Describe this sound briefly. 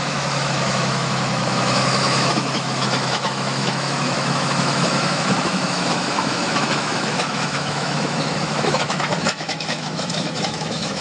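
A John Deere tractor's diesel engine runs steadily while it pulls a towed Hese road grader over a gravel road, growing louder as it approaches.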